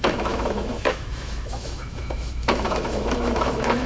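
Bernina sewing machine running slowly on a long basting stitch to gather a fabric circle: a low, steady hum with a few separate clicks.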